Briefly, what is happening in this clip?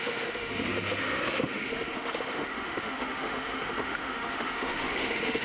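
Electric garden shredder running steadily as fish frames are milled into berley, a steady motor hum with irregular crunching and clicking from the pieces being chewed up.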